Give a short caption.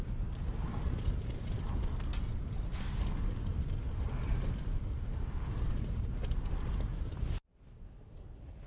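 Strong gusting wind buffeting a tent, a heavy low rumble on the microphone.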